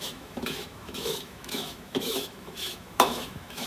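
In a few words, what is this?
wok stirring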